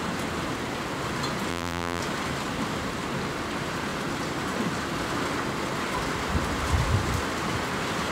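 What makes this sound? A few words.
rain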